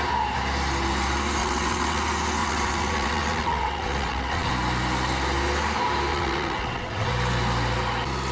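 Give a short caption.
Diesel engine of a wheeled forestry skidder working under load as it drags logs up a slope, its pitch stepping up and down with the throttle.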